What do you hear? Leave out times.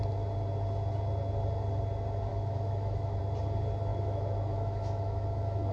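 A steady low electrical hum with a thin high tone over a hiss. There are no distinct events.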